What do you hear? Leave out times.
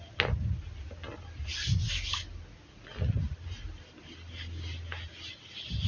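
Hands rubbing and crumbling soft gym chalk and cornstarch powder, with gritty crunching and a sifting hiss as the powder pours from cupped hands.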